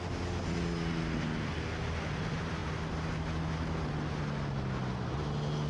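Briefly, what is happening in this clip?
Pit bike's single-cylinder engine ridden hard around a track. Its pitch climbs through each gear and drops sharply at every shift or when rolling off for a corner, over steady wind noise.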